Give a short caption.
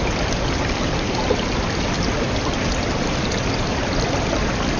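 Small forest stream running over stones: a faint, steady babble of water.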